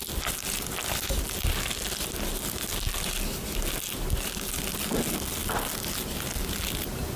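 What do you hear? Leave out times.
A spatula mixing fresh cream into mashed steamed sweet potato in a glass bowl.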